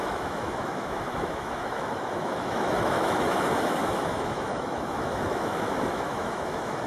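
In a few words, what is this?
sea waves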